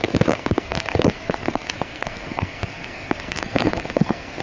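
Heavy rain falling, with many separate drop strikes heard over a steady hiss. The strikes come thickest in the first second and a half, then thin out.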